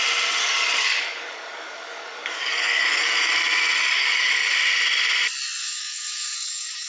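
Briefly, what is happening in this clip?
Round cutter shear cutting the outside of a spinning resin-and-walnut bowl on a wood lathe.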